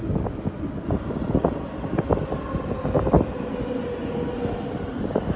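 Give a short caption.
R188 subway train pulling into the station.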